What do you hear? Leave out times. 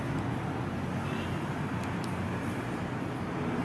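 Steady low background rumble with a hum, like distant traffic or machinery, with a few faint ticks from a plastic syringe packet being handled.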